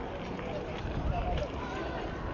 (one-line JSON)
{"title": "Piazza Maggiolini, Parabiago, gente che parla", "date": "2010-06-24 21:37:00", "description": "Gente che parla in piazza al termine di una calda giornata estiva", "latitude": "45.56", "longitude": "8.95", "altitude": "183", "timezone": "Europe/Rome"}